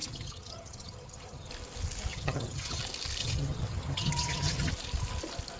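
Water trickling steadily from the spout of a plastic watering can onto the soil of a potted planting, a faint pouring sound.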